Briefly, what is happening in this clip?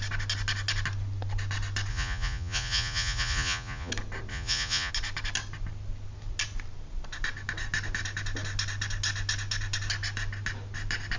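Stampin' Blends alcohol marker (the light Pumpkin Pie shade) scratching over white cardstock in many quick strokes while colouring in a stamped pumpkin, with a few brief pauses where the tip lifts.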